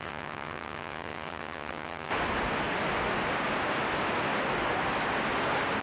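Water of Niagara's Horseshoe Falls pouring over the brink, a steady, unbroken rushing.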